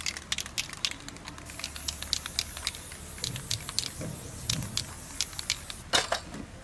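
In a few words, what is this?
spray can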